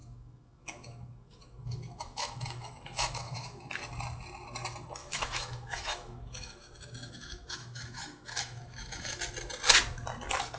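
Leather being trimmed with a hand trim knife through the edges of a glued holster and liner: a run of short, irregular cutting and scraping strokes, over a faint low hum.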